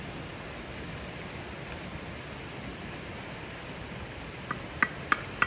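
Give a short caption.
A frying pan is used as a hammer to drive wooden stakes into the ground.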